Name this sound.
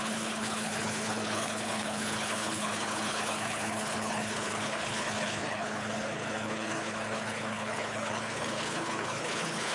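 lawn mower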